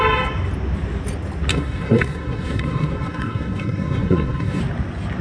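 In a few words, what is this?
horn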